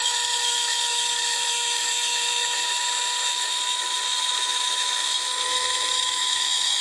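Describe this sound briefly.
Shapeoko 2 CNC router milling acrylic sheet with a rotary-tool spindle: a steady high-pitched motor whine, with the stepper motors humming faintly as the gantry moves.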